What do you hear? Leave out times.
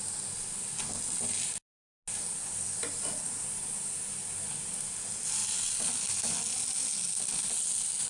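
Food sizzling as it fries in hot oil in a pan.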